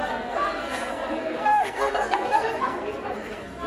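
Chatter of many people talking over one another in a room, with no single voice standing out.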